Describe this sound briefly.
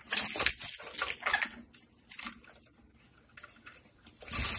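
A pineapple green-cheeked conure bathing in a stainless steel water bowl, with fluttering wings and splashing in short spells.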